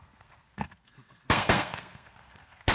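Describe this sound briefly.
Thrown firecrackers going off one after another.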